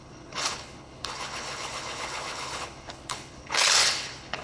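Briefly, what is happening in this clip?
Makita TD110D 12 V cordless impact driver backing screws out of a power head's housing.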